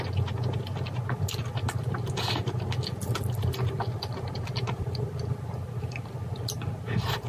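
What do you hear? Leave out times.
Close-miked chewing of spicy stir-fried webfoot octopus and noodles.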